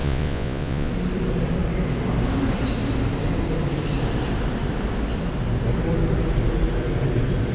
mainz: dom - the city, the country & me: mainz cathedral
inside the cathedral (with six seconds reverberation), voices and steps
the city, the country & me: september 26, 2013
Mainz, Germany